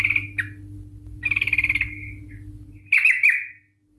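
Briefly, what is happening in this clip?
Yellow-vented bulbul (trucukan) singing loudly.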